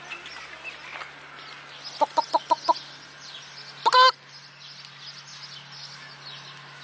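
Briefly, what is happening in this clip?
Flock of free-range hens clucking: two quick runs of about five clucks each.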